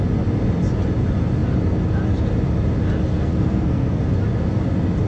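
Steady cabin noise of an Airbus A320-200 climbing after take-off: the jet engines running and air rushing past the fuselage, heard from a window seat over the wing, with a faint steady hum under the noise.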